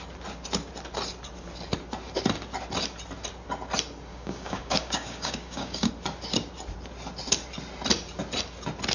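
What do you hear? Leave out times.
Fabric shears snipping through upholstery fabric, trimming the excess close to the staples.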